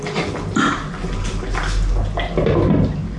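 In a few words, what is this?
boiling pot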